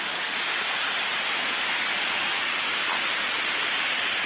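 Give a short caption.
Stream water pouring over rocks in small waterfalls and cascades: a steady, loud rushing.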